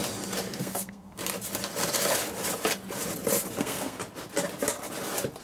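Cardboard box flaps being pushed back and crumpled newspaper packing rustling and crinkling under hands, in irregular spurts with a few sharp taps.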